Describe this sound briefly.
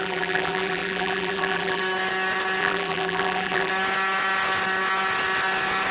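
Irvine ABC MKIV .40 two-stroke glow engine being run in.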